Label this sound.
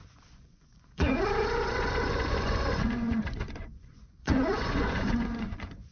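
outboard motor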